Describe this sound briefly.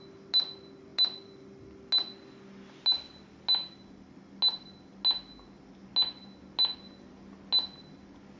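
A heart rate monitor beeps for each detected pulse, picked up by a red LED and light sensor under a fingertip.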